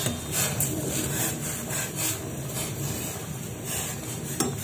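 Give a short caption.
Perforated metal skimmer stirring instant noodles in a stainless pot of boiling water, scraping and knocking against the pot several times.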